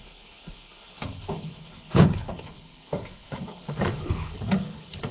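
Knocks and thumps of someone climbing onto a Kubota tractor and settling into the seat, with the loudest thump about two seconds in.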